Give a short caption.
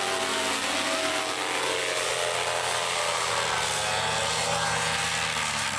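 Paramotor engine and caged backpack propeller running hard as it lifts off and flies low past, its pitch dipping and rising several times.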